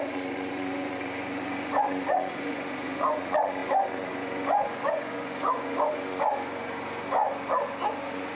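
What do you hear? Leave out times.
A dog barking over and over in irregular runs of short barks, over the steady hum of a lawn mower engine running.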